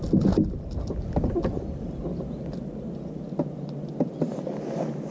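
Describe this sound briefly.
Knocks and clatter on a bass boat's deck and water noise while a black bass is played, netted and lifted aboard, over a steady low rumble.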